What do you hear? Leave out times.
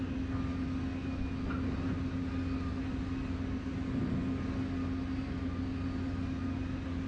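John Deere 350D LC excavator's diesel engine running steadily as the machine swings and digs into a pile of broken asphalt, with a few clunks of asphalt chunks in the bucket.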